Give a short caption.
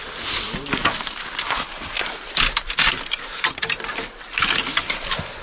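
Irregular metallic clicks, clinks and knocks of climbing hardware being handled.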